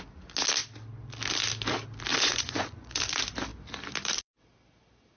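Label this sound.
slime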